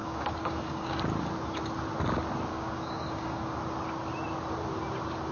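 Tufted titmouse at a sunflower-seed feeder: a few light clicks of seeds and claws on the tray, then one louder sharp knock a little over two seconds in, over a faint steady hum.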